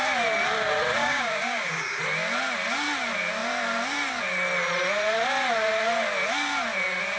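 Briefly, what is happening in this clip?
FPV quadcopter's brushless motors and propellers buzzing close to the onboard camera, the pitch constantly rising and falling with the throttle.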